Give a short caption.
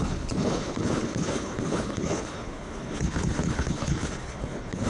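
Hop Kee Break Free 23-shot consumer firework cake firing.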